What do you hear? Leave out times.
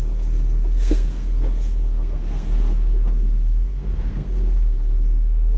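Jeep engine running at low speed as it crawls over rock ledges, with heavy wind buffeting the microphone.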